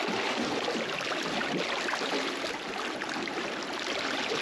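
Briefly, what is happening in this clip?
Small waves lapping and splashing against seaweed-covered rocks at the water's edge: a steady wash of water with many little splashes.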